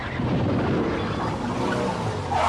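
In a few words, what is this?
car tyres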